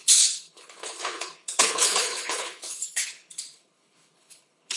AMBKtchn sorting smaller kitchenware clattering
Here you can hear the process of me sorting out the dishes and small kitchenware. You can use this sound for your kitchen ambience bed to create a feeling of hustle and people working offscreen in a restaurant or some place like that.
ambience, household, active, field, cafe, recording, performed, restaurant, kitchen